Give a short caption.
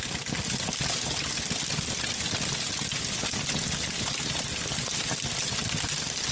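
Wood fire burning in a fireplace: a steady low rush of flames with frequent sharp crackles and pops from the burning logs, a few of them louder.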